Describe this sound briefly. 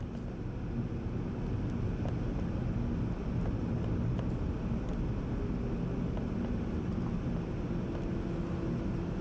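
Steady engine and tyre noise of a moving car, heard from inside the cabin.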